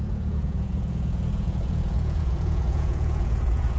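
Sand-rail dune buggy engine idling with a steady low rumble, growing a little louder toward the end.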